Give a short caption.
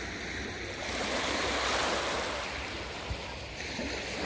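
Lake Ontario waves washing onto a sandy beach.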